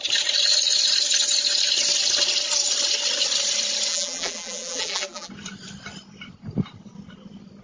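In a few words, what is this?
metal filing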